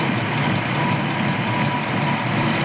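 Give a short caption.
The 1970 Boss 302 Mustang's 302 V8 running steadily, heard loud with the hood open, engine and exhaust noise even throughout.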